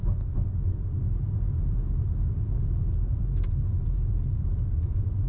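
A car driving along a road: a steady low rumble of engine and tyre noise, with a single faint click a little under three and a half seconds in.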